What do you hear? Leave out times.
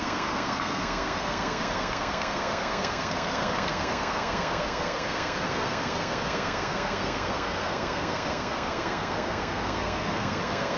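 Steady rushing of a shallow river flowing over its stony bed.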